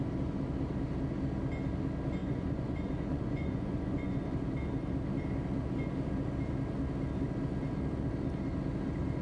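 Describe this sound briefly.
Diesel switcher locomotive running steadily at close range, a constant engine rumble with a steady hum over it, recorded through a camcorder's hiss.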